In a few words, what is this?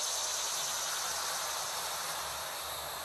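insects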